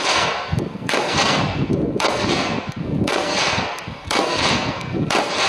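Kimber Ultra TLE II, a compact 1911 pistol in .45 ACP with a 3-inch barrel, fired six times at a steady pace of about one shot a second, each loud shot trailing off in a short echo.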